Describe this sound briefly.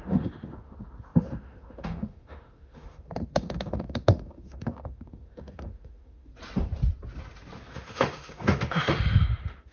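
Irregular handling noises: scattered light knocks and clicks with bits of rustling, as objects on a cabinet top, among them an artificial trailing plant in its pot, are moved about by hand.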